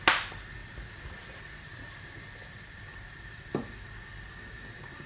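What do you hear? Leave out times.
Pan of stock boiling on the hob, a steady bubbling hiss.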